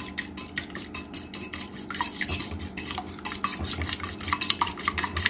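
A fork beating eggs in a white ceramic bowl: a fast, steady clicking of the tines against the bowl, several strokes a second.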